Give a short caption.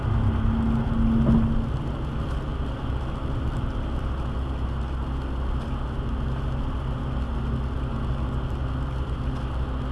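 Car driving on a wet highway, heard from inside the cabin: steady low road and tyre noise with engine hum.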